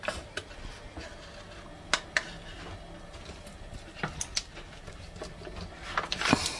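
A few light clicks and taps of handling, then a knife cutting down through a block of frozen butter on its paper wrapper near the end, with scraping and paper rustling. The butter cuts rather than snapping cleanly.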